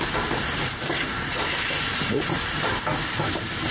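Blue marlin loin sizzling and hissing on a hot salt block on a gas grill, the hiss growing stronger partway through. Near the end a spatula slides under one loin to flip it and the sizzle flares up.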